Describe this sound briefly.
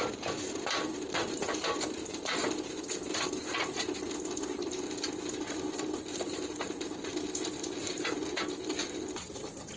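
Rough stone blocks being set down one at a time on a steel frame and gritty ground: irregular sharp knocks and clacks over a background of scraping and shuffling.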